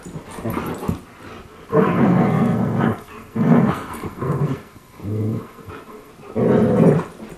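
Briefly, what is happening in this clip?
A young German Shepherd and a young Old English Sheepdog growling in play while tugging on a toy.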